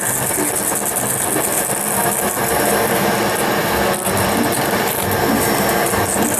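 A pot of sinigang broth at a hard boil on a gas burner: a steady, rapid crackling clatter. Over it, a packet of sinigang mix crinkles as it is shaken and squeezed empty over the pot.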